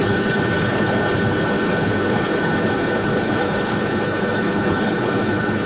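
Steady hiss with a constant faint high whine and low hum, and no distinct sounds: recording noise and room tone.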